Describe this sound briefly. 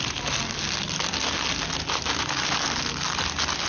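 Scissors cutting through a plastic courier mailer bag while hands pull it open, the plastic crinkling and crackling in irregular bursts.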